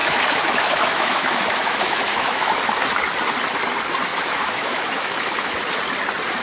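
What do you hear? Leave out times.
The South Fork Skokomish River flowing in a steady rush of water.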